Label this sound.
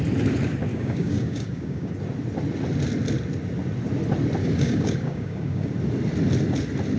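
freight train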